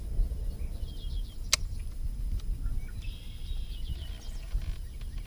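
Birds chirping in short, repeated trills, heard twice, over a steady low rumble of outdoor noise. A single sharp click comes a little under two seconds in.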